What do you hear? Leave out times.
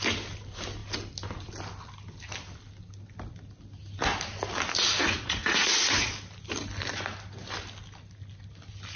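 Hands squeezing, stretching and kneading a large mass of glossy slime, giving irregular clusters of wet crackles with short quieter pauses between them.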